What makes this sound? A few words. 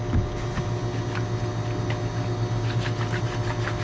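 dishes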